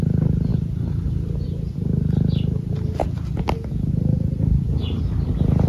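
Semi-long-haired domestic tabby cat purring close up, the low purr swelling and easing with each breath: a contented cat being stroked. Two short sharp clicks come a little past the middle.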